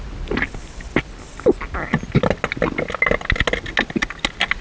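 Irregular sharp clicks and knocks heard underwater through a camera housing during a freedive, coming thicker and faster in the second half.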